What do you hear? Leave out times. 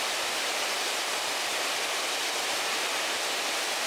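Water rushing in a loud, steady, even stream, as from a waterfall or spillway.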